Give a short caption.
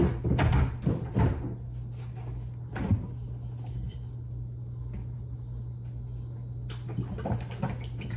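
Kitchen handling sounds.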